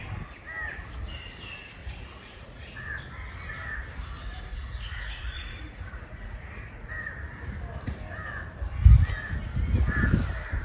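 Many birds calling outdoors, with short calls that repeat and overlap throughout. A brief low rumble or thump about nine seconds in.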